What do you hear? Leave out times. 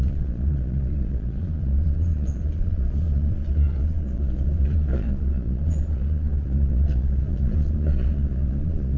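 Steady low rumble heard inside the passenger cabin of an Alfa Pendular electric tilting train running at speed, with occasional faint clicks.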